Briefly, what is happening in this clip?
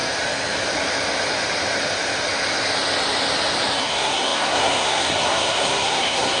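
Hand-held hair dryer running, blowing a steady rush of air with a faint hum as it dries wet hair.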